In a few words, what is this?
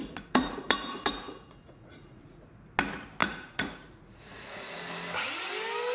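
wood rasp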